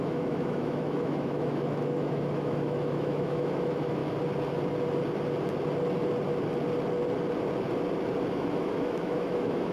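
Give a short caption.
Automatic car wash tunnel machinery running steadily, heard from inside the car: a constant rushing noise with a steady hum.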